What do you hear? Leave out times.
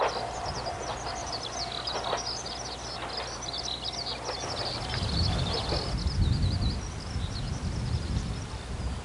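Yuri Kogen Railway YR-3000 series diesel railcar moving away over jointed track.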